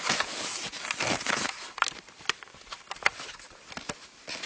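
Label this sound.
rustling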